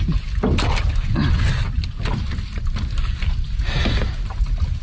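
A low, steady rumble of water and wind around a small outrigger fishing boat at sea, with a few short knocks from handling on board.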